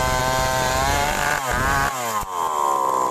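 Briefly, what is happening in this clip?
Gasoline chainsaw bucking a felled rubber tree trunk into logs.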